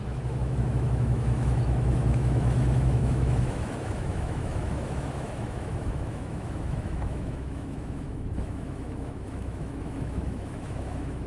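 Boat engine running under wind and sea noise. The engine is louder for the first three to four seconds, then drops back to a lower steady level.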